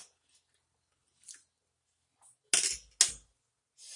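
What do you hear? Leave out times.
Eating sounds at a plate: a few soft mouth clicks while chewing.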